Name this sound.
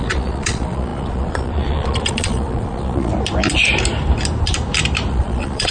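wrench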